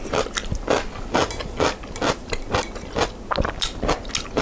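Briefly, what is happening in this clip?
A person chewing and crunching food close to the microphone, in quick, irregular bites.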